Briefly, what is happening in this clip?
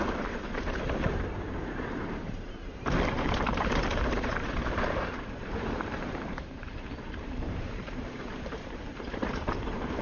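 Specialized Status mountain bike descending a dirt trail: tyre rumble and wind buffeting the microphone, with frequent knocks and rattles as the bike runs over bumps and roots.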